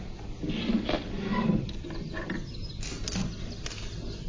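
A few light clicks and knocks of small objects being handled on a table, over a faint steady low background.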